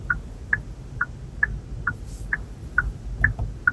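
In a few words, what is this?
turn signal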